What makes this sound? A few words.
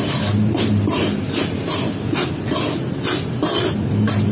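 spatula on wok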